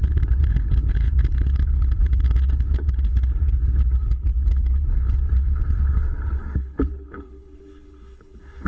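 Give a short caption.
Motorcycle running at low speed with heavy wind rumble on the microphone.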